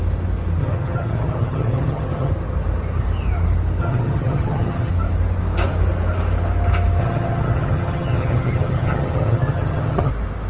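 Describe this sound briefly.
Outdoor dusk ambience: insects trilling in a steady high-pitched drone over a constant low rumble, with a few faint short chirps here and there.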